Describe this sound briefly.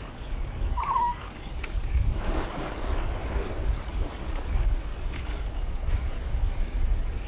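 Steady high-pitched chorus of insects in the bush at dusk.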